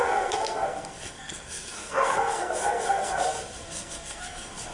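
A dog's voice, two drawn-out calls: the first about a second long at the start, the second beginning about two seconds in and lasting a little longer.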